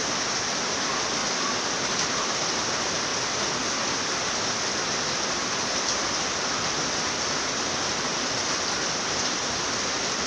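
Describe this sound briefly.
Rain falling steadily at night, an even hiss that neither builds nor lets up.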